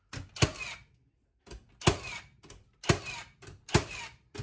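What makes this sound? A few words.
nail gun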